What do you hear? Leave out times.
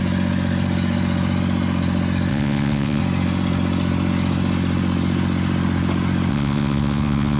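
Small crawler-tracked rice-hauling tractor's engine running steadily under load as it drives along, carrying a heavy stack of rice sacks.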